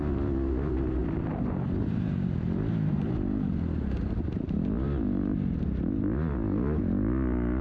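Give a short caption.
Motocross bike's engine heard from on board, revving up and down over and over as the rider accelerates, shifts and rolls off around the track.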